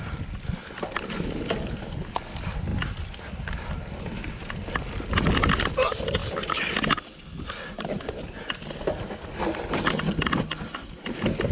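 Mountain bike ridden fast down a dirt trail covered in dry leaves: tyres crunching through leaves and dirt, with the bike clattering and rattling over bumps in quick, irregular knocks and a steady low rumble.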